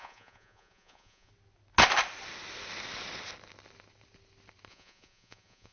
Match smoking
Striking a match, lighting a cigarette and smoking it.